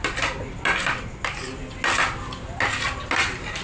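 Metal spoons and forks clinking and scraping against plates as several people eat, in irregular sharp clicks a few times a second.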